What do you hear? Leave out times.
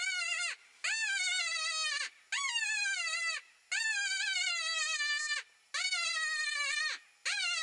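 Mouth-blown fox call (predator call) imitating a distressed woodpecker.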